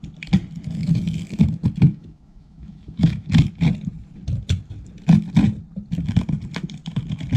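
Parcel being unpacked by hand: packaging tearing, scraping and crinkling, with irregular knocks and clicks, the loudest about five and seven and a half seconds in.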